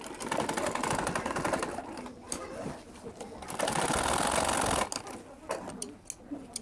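Black Singer sewing machine stitching through cloth in two runs: a short one near the start and a louder one about four seconds in, each a fast, even chatter of the needle. A few separate clicks fall between and after the runs.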